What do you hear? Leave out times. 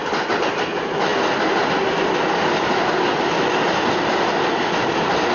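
New York City subway train running past close alongside the platform. A rising whine comes first.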